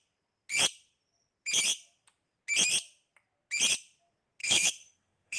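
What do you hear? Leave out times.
Lovebird calling.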